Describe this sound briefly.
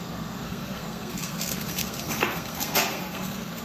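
Steady low hum of a glassblowing studio's furnace and burner blower.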